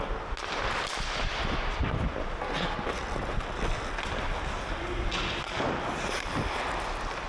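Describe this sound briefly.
Ice hockey play: skates scraping across the ice, with sharp clacks of sticks and puck at irregular moments.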